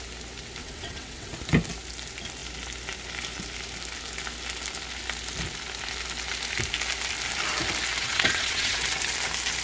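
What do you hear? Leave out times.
Whole raw shrimp frying in garlic butter in a frying pan.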